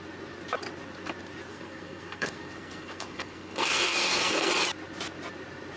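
Light knocks from handling the plywood jig, with one rubbing scrape about a second long near the middle, wood sliding against wood.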